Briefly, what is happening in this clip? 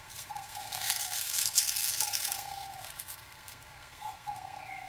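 Hands handling a linen cloth and dried herbs on a wooden table.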